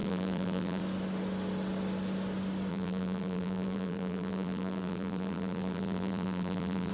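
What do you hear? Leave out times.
A large truck's engine running as it drives, a steady low hum with road noise.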